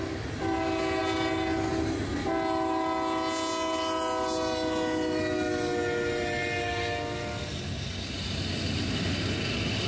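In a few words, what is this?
freight train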